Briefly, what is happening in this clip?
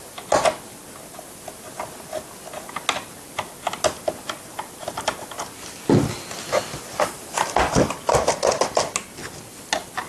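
Irregular clicks, taps and knocks of a plastic RC radio transmitter case being worked on with a screwdriver and handled at a table.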